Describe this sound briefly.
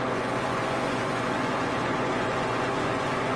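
Hydraulic power pack running steadily to drive an H-beam pile extractor as it pulls a steel pile.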